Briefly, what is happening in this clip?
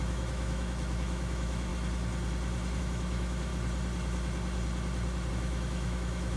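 Link-Belt 3400 excavator's diesel engine running under load.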